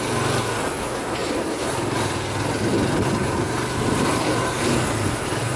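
Small motorcycle engine running steadily at low speed, its note rising and falling slightly, under a continuous rush of riding noise.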